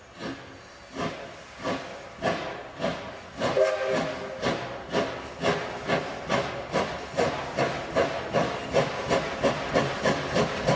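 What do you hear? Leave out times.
Steam locomotive pulling away with a train.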